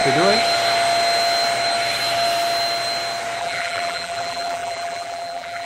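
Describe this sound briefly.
Shark Rocket Deluxe Pro hand vacuum running faintly on upholstery.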